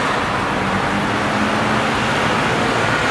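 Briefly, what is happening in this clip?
Road traffic passing close by: a constant rumble of vehicles.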